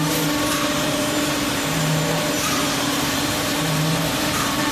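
Two-head CNC mortising and drilling machine running: a steady motor hum, with a lower tone that comes in for about half a second roughly every two seconds and a few short hisses.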